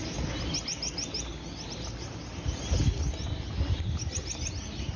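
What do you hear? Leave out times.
A large crowd of caged finches, among them Gouldian finches, chirping all together: a dense, continuous chatter of short high calls repeated in quick series.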